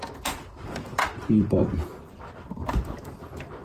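Sharp plastic clicks from a white home internet modem and its cables being handled: three clicks spread over a few seconds.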